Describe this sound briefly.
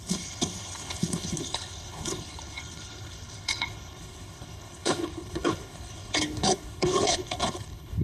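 Metal ladle and spoon clinking against a glass bowl and a large aluminium pot as chopped ingredients are scooped into the pot.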